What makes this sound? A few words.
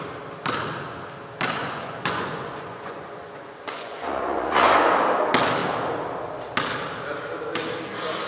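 basketball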